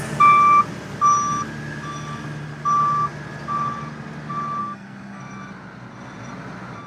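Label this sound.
backup alarm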